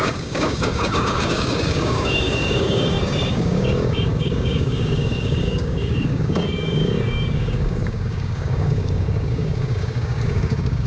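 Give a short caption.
Motorcycle riding at speed, heard from a helmet camera: a steady engine rumble under heavy wind noise on the microphone.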